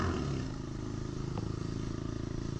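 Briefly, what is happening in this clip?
Lexmoto LXR 125's single-cylinder four-stroke engine running through an aftermarket Black Widow exhaust while riding. The engine note repeatedly climbs and drops with throttle and gear changes, with short dips between gears.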